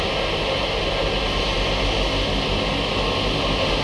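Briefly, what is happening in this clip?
Automatic car wash machinery running with a steady, even noise and a low rumble throughout.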